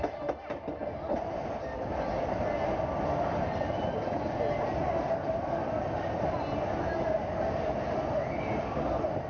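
Small family roller coaster train running along its steel track, heard from a seat on board: a steady rumble of wheels on rail, with a few sharp clacks in the first second or so.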